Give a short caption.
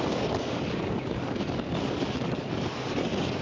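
Wind buffeting the microphone of a sport motorcycle riding at road speed, with the bike's engine running steadily underneath.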